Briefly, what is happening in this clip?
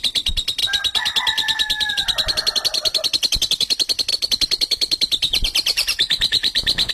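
Lovebird's ngekek.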